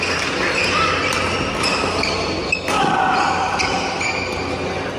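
Badminton doubles rally: several sharp racket hits on the shuttlecock, the loudest a little under three seconds in, with short shoe squeaks on the wooden court floor, in a large echoing sports hall.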